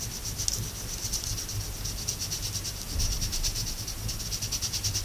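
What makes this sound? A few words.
crayon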